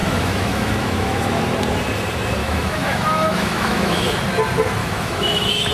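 Busy street ambience: steady road traffic with engines running, background voices of passers-by, and a short horn toot near the end.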